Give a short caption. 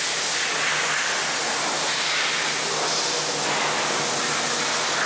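Forrest Model 480P high-speed horizontal bandsaw running, its 1-inch scallop-edge knife blade cutting slowly through a high-density mineral fiber insulation block as the table is pushed through. The sound is a steady, loud hiss over a low hum.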